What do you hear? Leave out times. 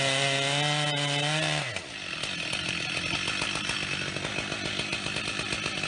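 Stihl MS 880 two-stroke chainsaw at full throttle, ripping lengthwise through an oak log in an Alaskan chainsaw mill with a 105 cm bar and 3/8 milling chain.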